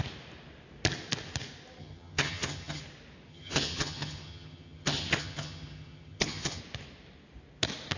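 Volleyball drill against a wall, kept going without a catch: the palm slaps the volleyball and the ball rebounds off the floor and the wall. The sharp smacks come in groups of about three, repeating about every second and a half, and they echo in a large gym.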